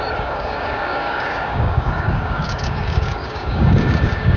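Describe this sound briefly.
Airbus A320neo-family jet taxiing, its turbofans running at low power with a steady whine of several held tones over an irregular low rumble.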